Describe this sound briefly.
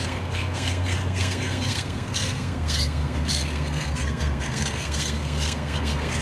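Monk parakeets giving a rapid run of short, harsh squawks over a steady low hum.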